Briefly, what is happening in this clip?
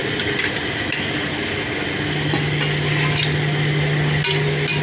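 Pieces of scrap aluminium clinking together as they are handled and loaded into a steel crucible, in irregular sharp clinks, over the steady hum of the furnace's electric blower.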